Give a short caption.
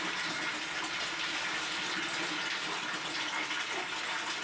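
A steady stream of water running into a plastic bucket, filling it.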